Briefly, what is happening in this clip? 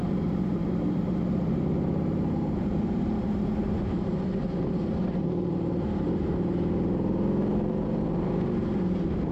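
A vehicle engine running steadily and continuously.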